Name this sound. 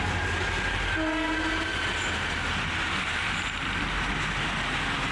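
train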